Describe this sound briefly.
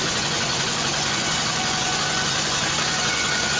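Band sawmill running steadily: the mill's drive hums under the hiss of the band blade cutting through a log.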